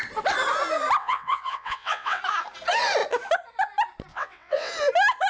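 Several people laughing hard in repeated bursts and giggles, with a thump right at the start.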